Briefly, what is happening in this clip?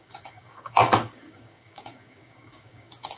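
Computer mouse clicks: scattered faint clicks.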